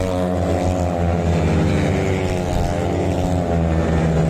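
Speedway motorcycles' single-cylinder engines running, their pitch gliding up and down as the riders rev past.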